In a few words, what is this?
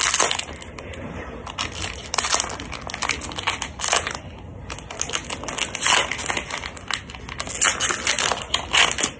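booster pack wrapper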